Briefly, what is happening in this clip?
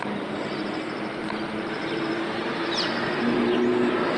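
Small knife slicing garlic cloves and shallots on a small wooden cutting board.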